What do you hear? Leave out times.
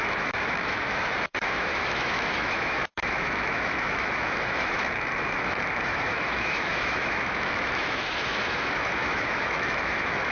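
Shortwave receiver in AM mode tuned to 9590 kHz, giving loud, even static and hiss with no programme audible yet, ahead of the station's scheduled broadcast.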